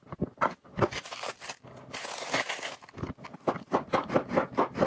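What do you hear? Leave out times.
Kitchen knife chopping vegetables on a cutting board in quick runs of rapid strikes with short pauses between them.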